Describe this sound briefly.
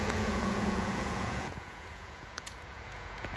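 Handling sounds as a Marlin 30-30 lever-action rifle is readied.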